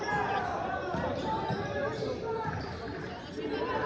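Basketball being dribbled on a hardwood gym floor during play, repeated thuds mixed with voices and shouts from players and spectators, echoing in a large gym.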